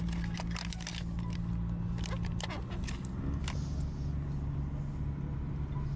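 An engine running steadily with a low hum, its pitch dropping slightly about two and a half seconds in. A few sharp clicks and taps come in the first half, and a short hiss near the end.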